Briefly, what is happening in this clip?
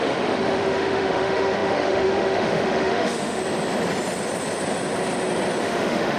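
Freight train's cars rolling over a stone arch viaduct.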